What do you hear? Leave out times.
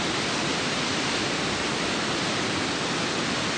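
River water pouring over a weir, a steady, unbroken rush of falling water.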